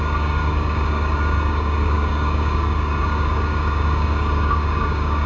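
John Deere 1025R compact tractor's three-cylinder diesel running steadily under load, driving a front-mounted 54-inch snow blower that is throwing heavy wet snow. A low, even engine drone carries a steady higher whine over it.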